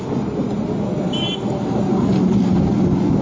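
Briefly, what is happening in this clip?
Busy outdoor ambience.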